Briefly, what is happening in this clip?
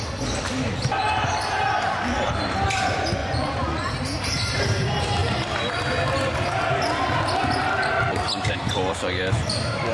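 Indoor basketball game: many voices from players and spectators calling and shouting at once, with the ball bouncing on the hardwood court, all echoing in the hall.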